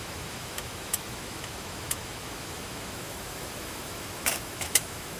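Small black camp pot of curry being set down on a thin metal camp table: a few light clicks, then three sharp metallic clinks near the end. A steady even background noise runs underneath.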